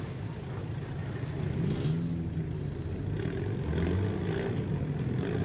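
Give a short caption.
Engines and exhausts of lowered cars running at low speed as they creep along one after another, their low hum rising and falling in pitch with the throttle.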